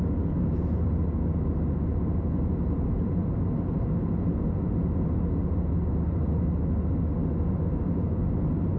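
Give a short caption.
Steady cabin noise of an Airbus A321 heard from a window seat over the wing: an even low engine drone with a faint, steady high whine on top.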